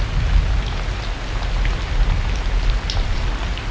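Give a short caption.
Steady rain with scattered individual drops ticking over a low rumble.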